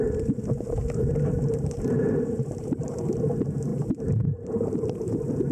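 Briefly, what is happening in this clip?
Underwater sound picked up by a snorkeler's camera among a pod of spinner dolphins: a dense, steady low rumble of water moving around the camera.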